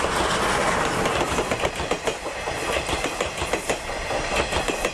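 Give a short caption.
Steam train of C11 325, a C11 tank locomotive, and its coaches passing close by.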